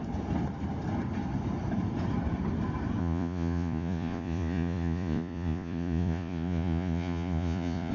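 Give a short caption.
Empty stake-sided railway flatcars rolling past at close range: a steady, loud running noise of steel wheels on the rails.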